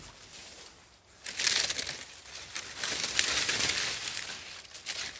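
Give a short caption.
Plantain plant giving way at a machete notch: the fibrous stem tearing and dry leaves crackling and rustling.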